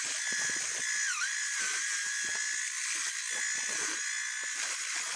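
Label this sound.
coffee harvester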